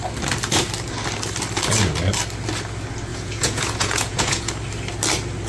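Gift-wrap paper crinkling and crackling in short, scattered bursts as it is handled and torn, with a sharper crackle about half a second in. A brief soft voice sound comes a little after one and a half seconds in.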